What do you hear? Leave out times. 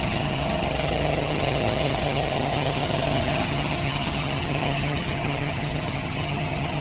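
Miniature railway train running along its track, heard from one of its passenger cars: a steady, unbroken low rumble of the locomotive and wheels.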